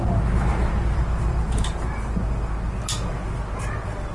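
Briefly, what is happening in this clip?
Hand tools on a motorcycle engine: scattered sharp metallic clinks and clicks as a socket and ratchet are fitted and worked on a bolt low on the engine.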